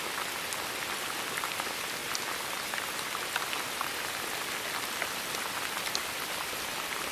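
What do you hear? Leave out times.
Steady rain falling, an even soft hiss with scattered light drop ticks.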